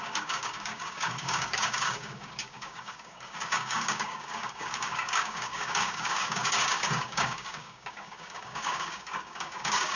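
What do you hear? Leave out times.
Willow rods rustling, creaking and scraping against each other as they are woven by hand between the close-set stakes of a wicker basket, in irregular swells with scattered sharp clicks.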